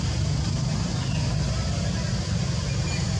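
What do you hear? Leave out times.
Outdoor background: a steady low rumble.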